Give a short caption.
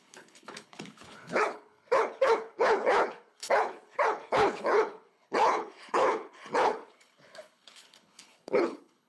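Dog barking repeatedly in play, in quick runs of short barks.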